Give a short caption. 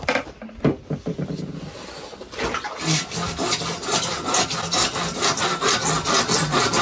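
Hand saw cutting through a white PVC pipe.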